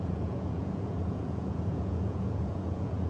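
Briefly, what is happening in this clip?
Steady aircraft cabin noise.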